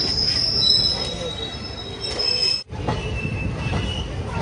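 Passenger train's steel wheels squealing on the rails in several steady high tones over the low rumble of the moving train. Nearly three seconds in, the sound cuts out for an instant and returns with the squeal fainter.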